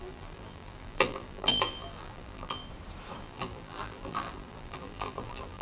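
Steel pliers scraping and clicking against a drum brake's shoe return spring as it is worked loose, with a few sharp metallic clinks, one of which rings briefly.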